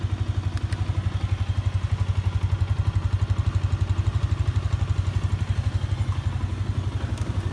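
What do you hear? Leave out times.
Yamaha Exciter 150's single-cylinder four-stroke engine idling steadily with a fast, even putter. Little clutch noise is left, in the mechanic's words.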